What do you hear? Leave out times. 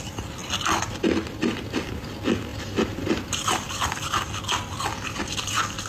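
Close-up biting and chewing of white freezer frost: many sharp, irregular crunches as the packed frost is bitten off and crushed between the teeth.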